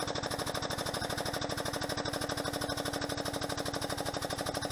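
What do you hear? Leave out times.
Hydraulic shop press's pump running with a rapid, even pulsing and a steady hum underneath, driving a press brake attachment.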